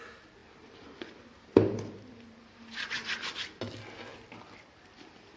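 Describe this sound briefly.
Hands working soft yeast dough in a plastic bowl and shaping it into balls on a semolina-dusted wooden board.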